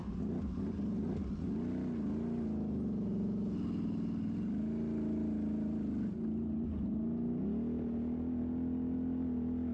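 Can-Am Renegade XMR 1000R ATV's V-twin engine, heard from the rider's seat, revving up and down with the throttle several times and then holding a steady pitch over the last couple of seconds.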